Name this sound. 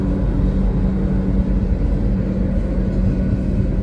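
freight train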